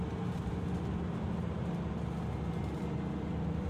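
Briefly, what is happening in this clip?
Mitsubishi Fuso Aerostar city bus running: a steady engine and drivetrain drone mixed with road noise.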